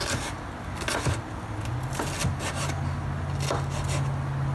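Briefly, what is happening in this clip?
Chef's knife knocking on a wooden cutting board now and then while dicing bell pepper, about ten separate knocks at an uneven pace.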